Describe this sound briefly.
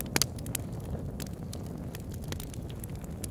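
Wood fire crackling in a fireplace: a steady low rumble of burning with irregular sharp pops and snaps.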